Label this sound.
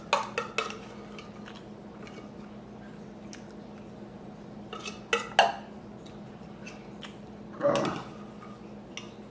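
fork and can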